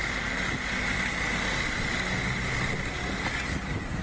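Compressed air hissing from a nozzle on an air hose with a steady whistle, blowing debris out of a hole in the pavement. It fades about three and a half seconds in, leaving a few light clicks.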